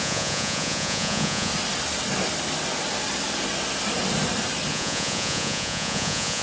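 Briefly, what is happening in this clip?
Water spraying steadily from a rinse nozzle onto a car tire and wheel, washing off the suds of a multi-purpose cleaner.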